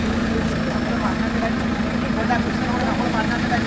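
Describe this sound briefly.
Diesel engine of a backhoe loader running steadily, with the voices of a crowd talking over it.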